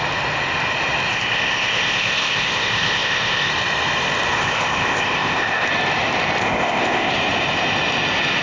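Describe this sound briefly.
Jet airliner engines rumbling low.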